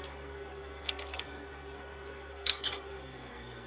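Metal parts clacking against each other in an engine workshop: a sharp clack about two-thirds of the way in, quickly followed by a lighter one, with a few faint clicks before it. Under it runs a steady machine hum that changes pitch near the end.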